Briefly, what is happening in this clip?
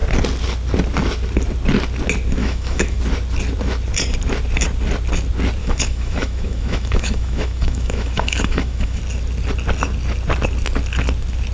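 Close, crisp biting and chewing of a pink Roppongi Palette sandwich biscuit, with irregular crunches and mouth sounds throughout.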